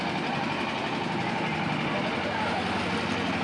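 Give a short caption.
Steady street hubbub: indistinct voices of people standing about over a continuous engine rumble, with no single sound standing out.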